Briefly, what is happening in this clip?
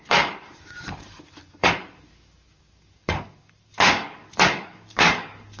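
Mallet blows driving a hardened steel stator shaft into the aluminium front pump body of a 200-4R automatic transmission. Two spaced strikes, a short pause.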